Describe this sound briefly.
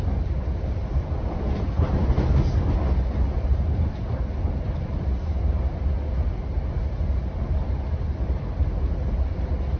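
GO Transit commuter train running at speed, heard from inside the coach: a steady low rumble of wheels on rail.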